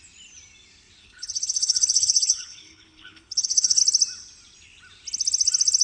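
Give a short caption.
Chipping sparrow calling and singing: a few sharp, high chips that come more slowly.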